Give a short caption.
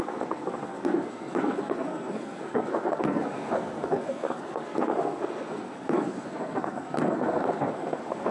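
Fireworks display: aerial shells bursting one after another, a continuous stream of booms and crackling reports with no pause.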